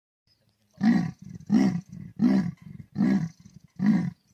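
A big cat roaring: five loud roars in a row, about three quarters of a second apart, starting about a second in, with quieter breathy sounds between them.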